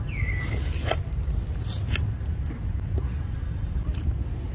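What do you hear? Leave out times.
Dry leaf litter rustling and crunching in short bursts, with a few sharp snaps.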